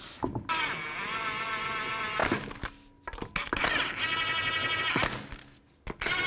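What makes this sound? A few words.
impact wrench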